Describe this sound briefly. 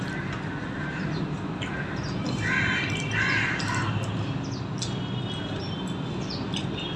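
Eating with the fingers: rice and fish curry squished and mixed by hand on a steel plate.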